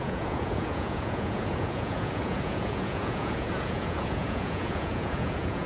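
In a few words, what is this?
rapids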